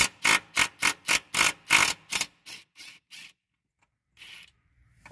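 Impact driver on a swivel socket hammering at a rusted upper mounting bolt of a Tesla Model S rear air strut: a fast run of sharp strikes, about four a second, growing fainter after about two and a half seconds and stopping about a second later as the bolt breaks loose.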